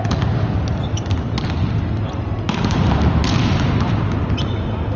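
Volleyballs being spiked and smacking the court floor during warm-up hitting, a string of sharp slaps and bounces, the two loudest about two and a half and three and a half seconds in, over the steady low rumble of a large hall.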